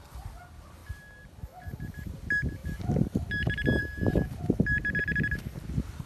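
Nokta Makro Simplex metal detector beeping over freshly dug soil. It gives several short high beeps, a longer steady tone about three seconds in, and a warbling tone near the end, signalling a metal target in the hole. Soft knocks and scraping of soil being handled run underneath.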